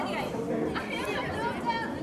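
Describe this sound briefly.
Overlapping chatter of a group of teenage girls talking at once.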